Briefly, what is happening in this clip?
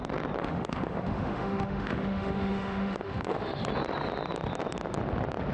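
Large fireworks display going off continuously: dense crackling and popping of bursting shells over a constant rumble.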